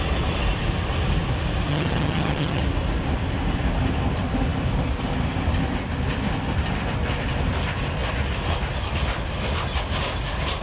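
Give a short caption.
Freight train hauled by a VL8m electric locomotive passing close by: a deep, continuous rumble with clickety-clack of wheels over the rail joints.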